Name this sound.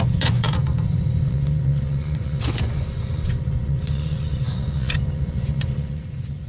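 boat motor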